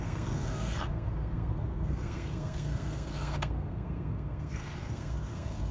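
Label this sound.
knife honing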